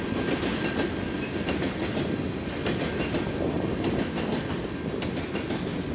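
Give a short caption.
Covered hopper cars of a CN freight train rolling past, a steady rumble with the clack of wheels over the rail joints.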